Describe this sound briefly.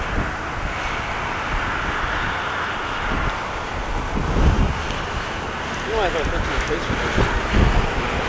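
Wind buffeting a camcorder microphone in irregular gusts, over a steady outdoor hiss.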